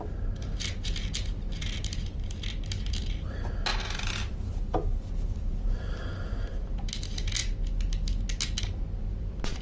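Small metal clicks and scrapes as a cable lug and washer are fitted onto a LiFePO4 battery terminal, then near the end one sharp snap: a spark as the terminal makes contact and the inverter's input capacitors charge, which is normal when connecting it.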